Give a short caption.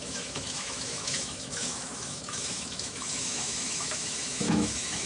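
Water running from a tap into a sink.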